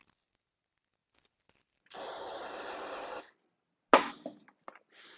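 WD-40 aerosol can spraying in one steady hiss of about a second and a half, followed by a single sharp knock and a few light clicks. Near the end a softer, even rubbing starts: a Scotch-Brite pad scrubbing the rusty cast-iron jointer bed.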